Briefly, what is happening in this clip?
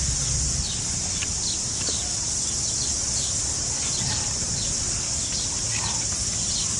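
Outdoor ambience.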